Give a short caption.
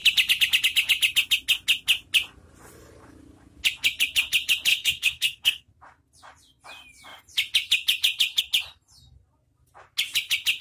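Olive-winged bulbul (kapas tembak) singing its rapid 'tembakan' phrases.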